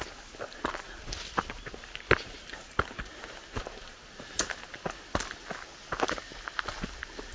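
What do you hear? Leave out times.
Footsteps crunching on a stony dirt hiking path at a steady walking pace.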